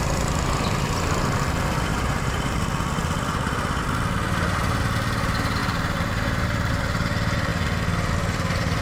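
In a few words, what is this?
outboard motor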